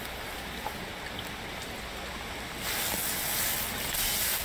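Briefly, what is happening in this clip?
Wind blowing steadily across the outdoor microphone.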